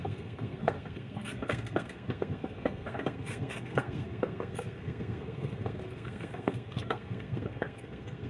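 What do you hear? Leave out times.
Bicycle ridden over a rough dirt path: an irregular rattle and crackle of the bike and its tyres over the ground.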